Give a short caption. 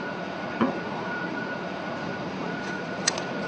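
A few sharp metallic clicks and taps from a screwdriver working the toggle clips of sheet-metal engine cladding, over steady machinery background noise.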